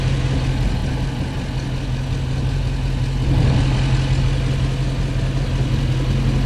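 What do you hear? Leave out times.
A Dodge Challenger Scat Pack's 392 HEMI (6.4-litre) V8 idling steadily.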